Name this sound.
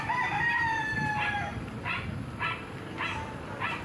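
rooster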